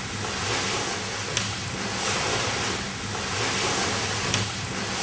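Large fabric boat cover rustling and swishing as it is dragged back over a boat's hull and windshield, swelling and fading in repeated pulls about once a second.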